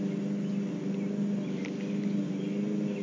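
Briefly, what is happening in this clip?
A steady, low mechanical hum from a running motor, with faint bird chirps over it.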